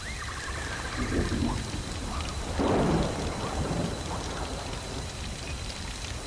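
Layered fantasy storm-and-fire ambience: a steady crackling hiss over a low rumble, with a thunder crack about two and a half seconds in as the loudest sound. A faint high bird-like call, the phoenix's cry, sounds about half a second in.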